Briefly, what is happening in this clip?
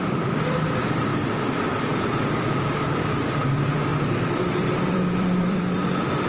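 Continuous casting machine area of a steel plant running.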